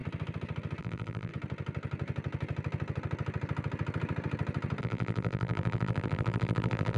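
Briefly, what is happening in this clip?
Small engine of a walk-behind hand tractor running continuously as it tills soil, with a rattling beat.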